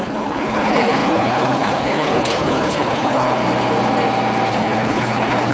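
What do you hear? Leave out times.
Scania CN94UA OmniCity city bus heard from inside the passenger cabin while driving.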